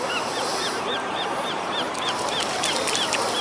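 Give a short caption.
Water birds calling over the harbor: a steady chatter of honking calls, with runs of short, high, repeated chirps from another bird.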